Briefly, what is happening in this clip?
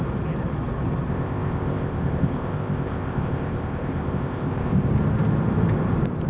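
Car engine and tyre noise heard from inside the cabin while driving on wet, slushy roads: a steady low rumble.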